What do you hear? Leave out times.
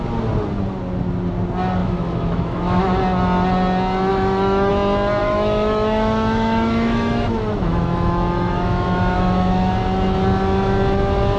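Spec MX-5 race car's four-cylinder engine accelerating through the gears: its pitch climbs slowly and steadily.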